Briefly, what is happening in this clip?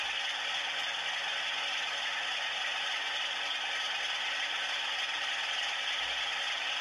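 DCC sound decoder in an OO gauge Bachmann Class 47 model diesel locomotive playing its recorded Class 47 diesel sound through the model's small speaker.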